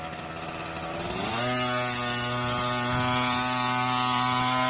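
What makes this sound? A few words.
dirt bike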